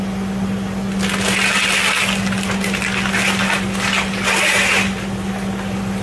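Plastic wrapping crinkling as a bagged plush pillow is handled and lifted away. The crinkling comes in two spells about two seconds apart, with a few small clicks between.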